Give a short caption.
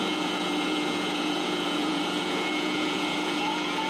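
Indian mixer grinder (mixie) running steadily with a constant-pitched whirring hum, grinding sugar and cocoa powder into a fine powder in its steel jar.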